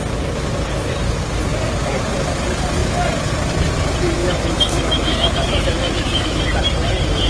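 Nissan Kicks SUV's engine running with a steady low rumble, under the murmur of voices nearby.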